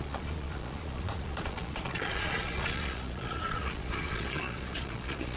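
Close-miked eating sounds: a metal fork clicking and scraping irregularly in an aluminium foil takeout tray of fettuccine Alfredo, with soft chewing and mouth sounds between the clicks.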